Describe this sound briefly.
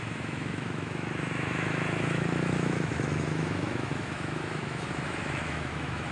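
Road traffic passing close by.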